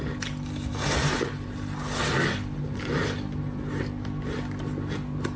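Mouthful of powdery ice being chewed: three loud crunching bursts about a second apart, with small crackles between them.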